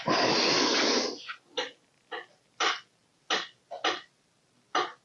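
A man's hard, strained breathing from heaving on a long cheater pipe: one long forced exhale near the start, then short sharp breaths every half second or so.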